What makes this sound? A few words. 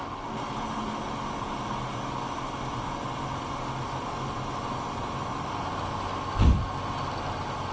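milling machine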